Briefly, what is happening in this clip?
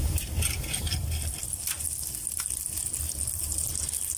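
Butter melting and foaming in a frying pan over a wood fire.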